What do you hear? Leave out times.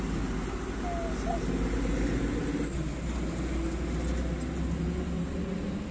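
Steady highway traffic: a continuous low rumble of truck and car engines running past.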